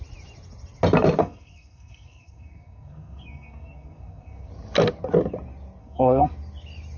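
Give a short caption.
Metal parts and tools being handled on a tractor transmission case while a pinion seal is readied.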